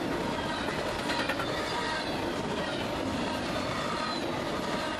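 Double-stack container well cars of a freight train rolling past close by: a steady rumble of steel wheels on rail, with thin high wheel squeals running through it and a brief clatter about one and a half seconds in.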